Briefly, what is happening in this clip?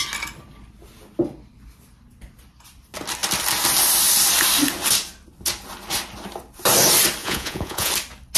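Kitchen handling sounds: a plastic zip bag and parchment paper crinkling and rustling, with sharp clicks and clinks of utensils and tableware.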